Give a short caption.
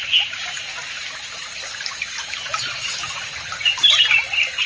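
Small birds chirping in scattered bursts over trickling creek water, with a few sharp clicks.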